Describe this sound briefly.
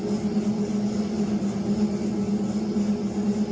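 Spiral dough mixer running with a steady, unchanging motor hum as it kneads dough.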